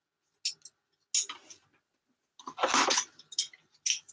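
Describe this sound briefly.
Shrink-wrap on a sealed hockey-card hobby box being cut and pulled off: short scattered crinkles and snips of plastic, with dull knocks of the cardboard box on the table.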